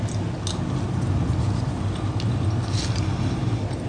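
A person chewing a spoonful of Russell avocado, with a few faint short mouth clicks scattered through, over a steady low hum.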